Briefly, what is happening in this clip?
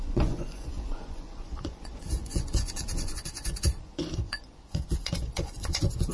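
Small stiff brush scrubbing a greasy metal engine part, bristles rasping in uneven strokes.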